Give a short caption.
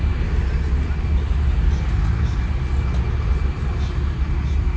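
Steady low rumble of distant road traffic with no voices over it, broken by a few faint clicks and rustles.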